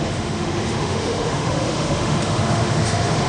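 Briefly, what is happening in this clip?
A London Underground Central line electric train's traction motors whining, the whine rising steadily in pitch and growing louder as the train gathers speed.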